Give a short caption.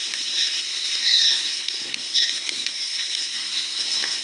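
Covered hopper cars of a freight train rolling past.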